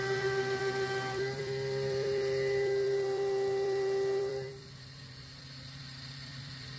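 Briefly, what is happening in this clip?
A Taig CNC mill with a BT30 spindle and 1200 W motor is milling metal with a half-inch three-flute end mill at about 7800 RPM, giving a loud, steady, pitched cutting whine.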